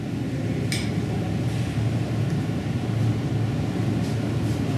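Steady low machinery hum of a chemical plant room, with one short high-pitched squeak about a second in.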